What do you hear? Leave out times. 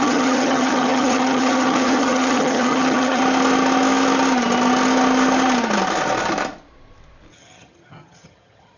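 Unitec electric mixer grinder's motor running loud and steady, grinding peanuts in its steel jar into peanut butter.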